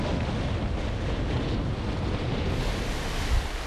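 Strong wind buffeting the microphone over the rush of breaking waves along the hull of a small sailing yacht driving hard through rough seas, with gusts getting louder near the end.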